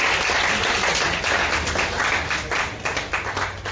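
Small audience applauding, the clapping thinning out into scattered single claps and fading away.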